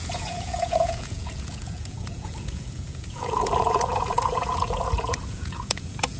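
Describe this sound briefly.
A thin stream of water pours into a stainless-steel pitcher.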